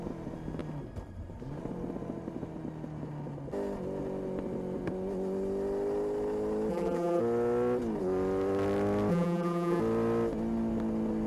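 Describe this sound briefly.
Honda CB1300 inline-four engine accelerating hard through the gears. The pitch climbs and drops sharply at each upshift, over several pulls.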